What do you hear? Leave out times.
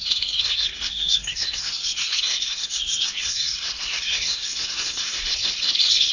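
Bird-lure recording of noisy, agitated sooty-headed bulbul (kutilang) calls mixed with chirps of assorted small birds: a dense, loud chatter of high calls.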